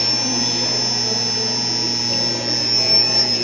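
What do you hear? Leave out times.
Room tone: a steady low hum with a thin, high-pitched whine held above it, and faint scattered background sounds.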